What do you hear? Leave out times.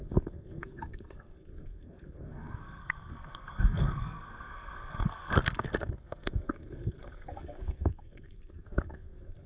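Water sloshing and gurgling.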